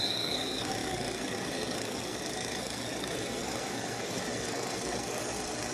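Many racing karts' two-stroke engines running together in a steady, dense drone as the pack drives past. A brief high steady tone sounds in the first second.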